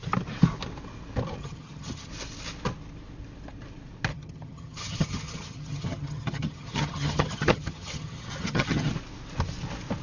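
Plastic packaging crinkling and cardboard box rustling while being handled, with scattered light clicks and knocks of packed parts being moved.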